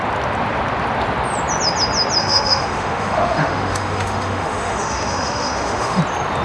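A small songbird singing the same short high phrase twice, each a quick run of about five or six notes, over a steady background rush.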